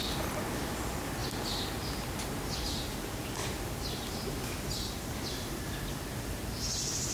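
Outdoor ambience: a steady low background hum with small birds chirping now and then, and a brief high hiss about six and a half seconds in.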